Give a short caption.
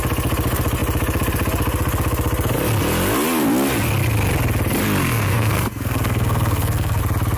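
Kawasaki KX snowbike engine revved hard, close to the microphone, while the bike is bogged in deep snow.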